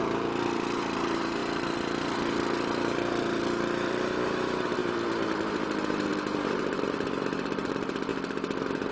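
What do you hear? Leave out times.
Victa Commando lawnmower's two-stroke Powertorque engine running.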